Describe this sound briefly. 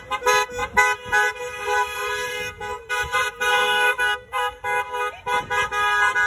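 Several car horns honking in overlapping, repeated toots.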